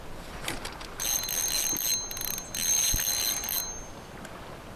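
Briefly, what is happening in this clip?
High metallic ringing from the fishing tackle as a fish takes the line.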